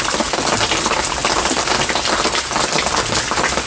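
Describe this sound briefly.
Heavy rain: a dense, steady patter of raindrops.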